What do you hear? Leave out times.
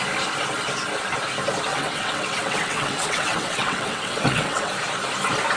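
Water running into a bathtub from the tap: a steady gush.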